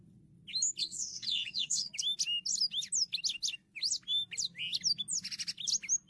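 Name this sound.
songbird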